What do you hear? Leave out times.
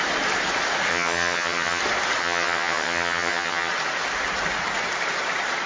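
Audience applauding in a concert hall.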